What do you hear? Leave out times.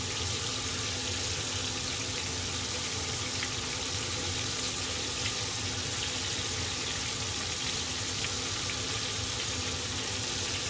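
Coated pieces of barracuda (kamasu) sizzling and bubbling steadily as they deep-fry in oil at about 180 °C in a frying pan, with more pieces being laid into the oil.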